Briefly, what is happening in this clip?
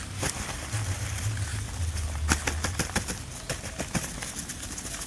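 Light irregular tapping, rustling and pattering as a cloth kroto scoop bag on a bamboo pole is shaken and tapped out, weaver-ant larvae and pupae dropping onto a large leaf, with a low rumble underneath.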